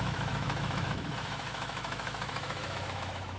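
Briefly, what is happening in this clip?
Saab 9-3's Ecopower turbocharged four-cylinder engine running steadily at idle.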